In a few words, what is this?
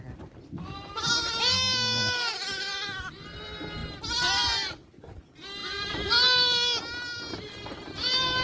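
sheep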